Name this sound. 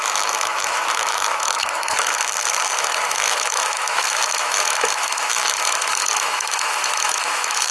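tweezers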